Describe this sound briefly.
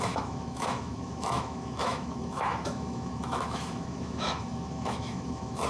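Kitchen knife chopping fresh cilantro on a wooden cutting board.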